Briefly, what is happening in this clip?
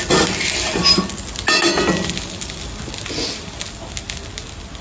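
Olive oil sizzling in a steel pan while a wooden spoon stirs and scrapes it.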